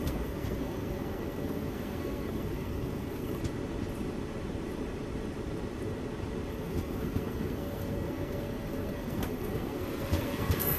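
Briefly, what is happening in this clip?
Indian Railways passenger coach running along the track, heard from the coach doorway: a steady rumble of wheels on rail with a steady hum.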